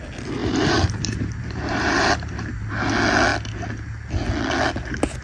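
Fine white powder squeezed and pressed by hand, giving a squeaky crunch over and over, about once a second.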